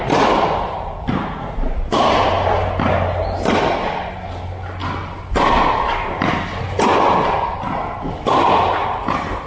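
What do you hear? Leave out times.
Tennis rally.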